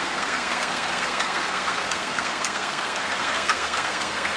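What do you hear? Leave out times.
Steady rain falling on a wet paved balcony floor: an even hiss made up of many small drop hits, unchanging in strength.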